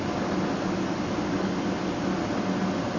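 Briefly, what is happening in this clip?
Steady cabin noise inside a Boeing 777-200ER taxiing with its engines at idle: an even rushing hum with a few faint steady tones running through it.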